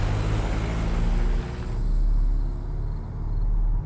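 A car accelerating hard on a dirt road, its engine running loud with a note that rises partway through as the tyres churn up loose dirt.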